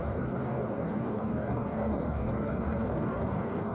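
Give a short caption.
Steady rumble and hiss of a train, with a low, even hum underneath.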